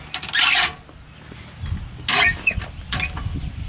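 Folding aluminium steps being pulled out and unfolded: a few sharp metal clanks and scrapes, the loudest about half a second in, then more around two and three seconds in and a click near the end.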